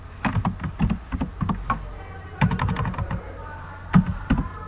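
Typing on a computer keyboard: irregular key clicks, some in quick runs and some alone, with short pauses between.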